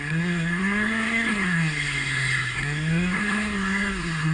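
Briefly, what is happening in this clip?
Turbocharged snowmobile engine under throttle, its pitch rising and falling over and over as the rider works the throttle.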